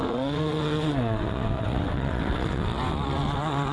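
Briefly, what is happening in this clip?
Dirt bike engine revving up and dropping back again and again as the rider accelerates and shifts gears around a motocross track. The pitch climbs and falls several times, over a rough rush of wind and track noise.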